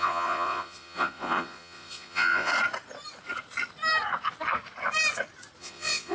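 Farmyard poultry calling: a string of short calls, roughly one a second, loudest about two and a half seconds in.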